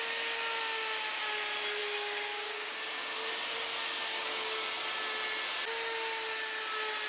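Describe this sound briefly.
A few knocks as a cutting board is set into a wooden router sled.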